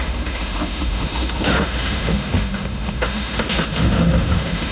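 Acoustic Research XA turntable running with its belt-driven platter spinning: a faint steady low hum with a few scattered light clicks.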